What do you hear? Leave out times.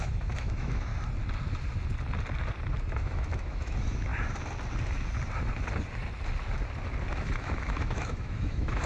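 Mountain bike descending a dirt trail at speed: wind buffeting the microphone and a steady rumble of tyres over the dirt, with scattered sharp knocks and rattles from the bike over bumps.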